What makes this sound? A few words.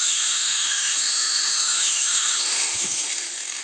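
angle grinder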